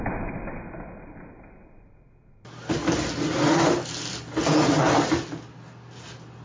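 Small RC monster truck's brushless electric motor and drivetrain: a knock at the start as the truck hits the cardboard box, then two short hard bursts of the motor about three and five seconds in, with a faint high whine.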